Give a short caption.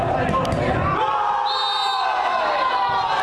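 Players and spectators shouting and calling during an indoor five-a-side football game, with scattered knocks of the ball being kicked and bounced on the artificial turf.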